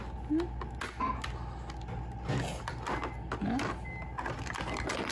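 Irregular clicks and taps of small plastic toy pieces and a cardboard box insert being handled.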